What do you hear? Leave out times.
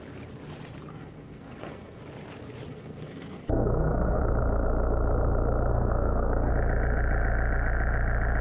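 Wind and water around a boat's stern, with a faint low engine hum.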